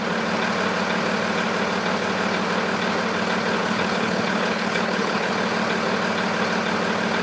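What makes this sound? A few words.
truck engine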